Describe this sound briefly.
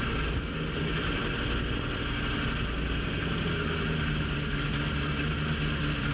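A drag-racing vehicle's engine running steadily at low revs, an even low rumble with no revving, while the vehicle creeps slowly up the strip toward the starting lights.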